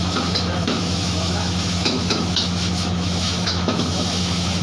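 Metal ladle scraping and clacking against a steel wok as noodles are stir-fried, with light sizzling over the steady rushing hum of a high gas flame.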